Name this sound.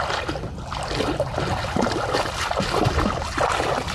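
dog splashing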